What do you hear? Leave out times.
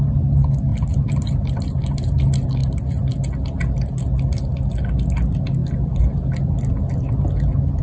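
A tabby cat eating wet cat food from a plate: quick, steady smacking and chewing clicks, over a low steady hum.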